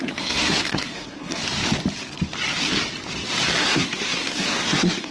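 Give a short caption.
Gloved hands rummaging in a plastic organics cart, rustling a plastic bag and crunching leafy vegetable scraps in a run of irregular bursts.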